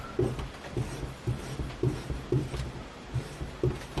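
Elbor abrasive stone stroked along a hatchet's edge on an angle-guided sharpener set to 21 degrees, working the secondary bevel: a dry scraping with a light knock about twice a second as each stroke ends.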